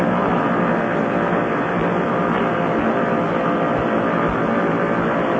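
Paramotor trike's engine and propeller running steadily in flight, a continuous drone, muffled through the pilot's Bluetooth headset microphone.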